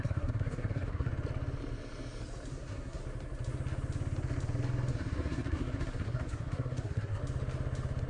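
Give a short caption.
TVS Apache motorcycle's single-cylinder engine running at steady low revs.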